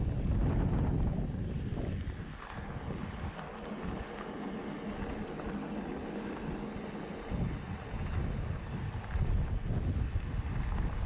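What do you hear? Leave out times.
Wind buffeting the microphone of a camera on a moving mountain bike, over the rumble of knobby tyres rolling on a loose dirt and gravel road. The noise rises and falls with the gusts and the speed.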